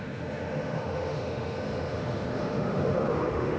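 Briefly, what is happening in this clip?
The DLE20 20cc single-cylinder two-stroke petrol engine of a quarter-scale radio-controlled Yak 54 in flight, its note rising and falling in pitch as the plane manoeuvres.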